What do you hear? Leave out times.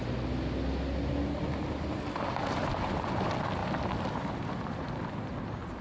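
Car driving, heard from inside the cabin: a steady low engine and road hum with a faint, slowly rising tone.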